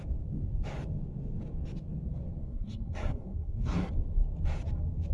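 Handling noise: a few short, soft rustles and light knocks as the opened lamp housing with its metal back plate is turned in the hand, over a low steady rumble.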